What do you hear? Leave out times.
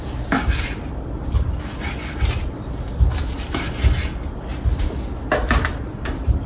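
Long knife cutting smoked brisket into cubes on a wooden cutting board.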